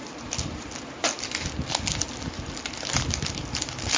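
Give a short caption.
Gold foil wafer wrapper crinkling and crackling in the hands as it is torn open and peeled back from the wafers.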